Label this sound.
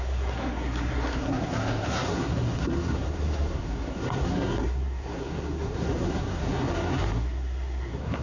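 jeep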